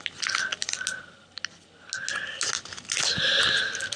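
Hands handling plastic card holders and packaging: a scatter of small, irregular clicks and taps, with a soft rustle about three seconds in.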